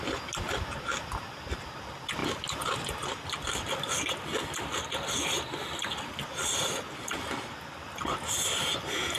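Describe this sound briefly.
Close-up eating sounds: chewing and crunching of a raw green vegetable, with scattered sharp clicks and scraping as the peel is handled.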